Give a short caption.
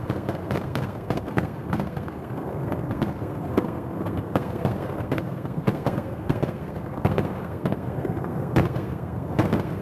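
Aerial fireworks display: a rapid, unbroken run of bangs and crackles over a constant rumble.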